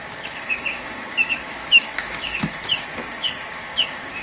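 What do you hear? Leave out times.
Three-week-old chicks peeping: a steady stream of short, high chirps with brief lulls, and a few sharp knocks or scuffles.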